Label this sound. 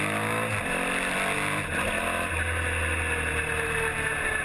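motorcycle engine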